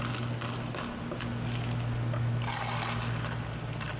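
Liquid poured from a metal jigger into a stainless cocktail shaker tin, with small metal clinks and a fuller pour about three-quarters of the way in. A steady low hum runs underneath.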